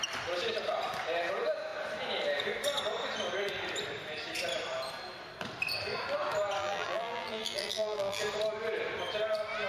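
A basketball bouncing on a hardwood gym floor during play, with players' voices ringing in the large hall.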